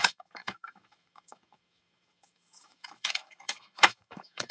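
Paper trimmer's sliding blade finishing a cut through cardstock, ending just after the start, followed by scattered light clicks and taps as the trimmer and card are handled, with the sharpest click about four seconds in.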